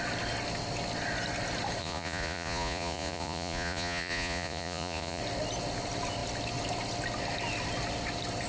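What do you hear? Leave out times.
Steady trickling, bubbling water of a garden pond heard underwater.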